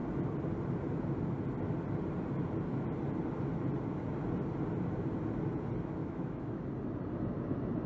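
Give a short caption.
Steady in-flight cabin noise of a Boeing 787-9: a dense rush of airflow and engine noise heard from inside the cabin.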